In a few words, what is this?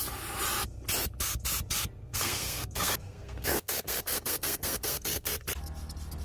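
air blow gun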